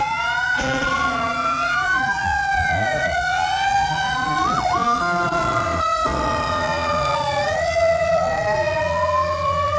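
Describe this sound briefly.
Several emergency-vehicle sirens from a police car and a fire truck wailing at once, rising and falling out of step with each other, with repeated short horn blasts between them.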